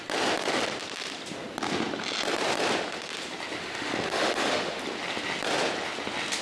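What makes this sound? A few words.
firecracker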